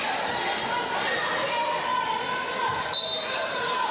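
Gym sound of a girls' basketball game: voices and shouts from the crowd and players echoing in the hall, with a brief high tone about three seconds in.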